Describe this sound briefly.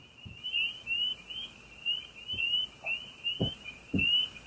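Night chorus of frogs calling nonstop, many overlapping short, high, slightly rising peeps, with a few lower calls and soft low thumps scattered through.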